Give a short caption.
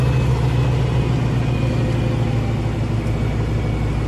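Scania truck's diesel engine running steadily under a heavy 55-ton load, heard from inside the cab.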